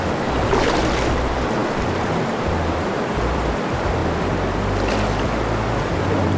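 Steady rush of flowing river water, with a brief tap about a second in.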